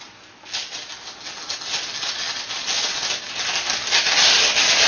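Tissue paper rustling and crinkling as hands unfold it inside a gift box. It starts about a second in and builds, loudest near the end.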